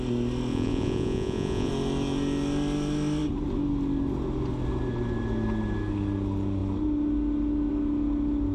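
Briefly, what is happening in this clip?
Race car engine at speed on a track, its pitch climbing under acceleration and falling back as it slows, several times over.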